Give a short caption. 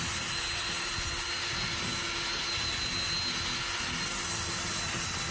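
Cordless drill spinning a twisted-knot wire cup brush against a cast iron skillet, scrubbing off a layer of rust: a steady whine over a harsh scratching hiss.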